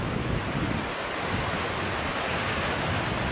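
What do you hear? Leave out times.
Small freshwater waves on Lake Michigan breaking and washing up a sandy beach in a steady wash of surf, with wind buffeting the microphone in a low fluttering rumble.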